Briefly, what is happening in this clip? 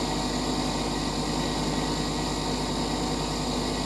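Bench grinder running with a steady hum.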